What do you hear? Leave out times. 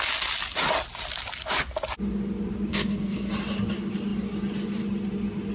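Hands squeezing and kneading floam, the foam beads crackling and popping in dense bursts of small clicks.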